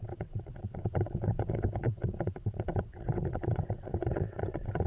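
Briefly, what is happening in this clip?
Muffled underwater noise picked up by a GoPro in its waterproof housing: a continuous low rumble of moving water with frequent small clicks and crackles.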